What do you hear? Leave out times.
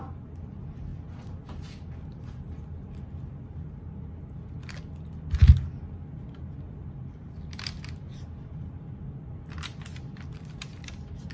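Handling noises as a loaf of soap in a silicone liner is worked out of a wooden mould.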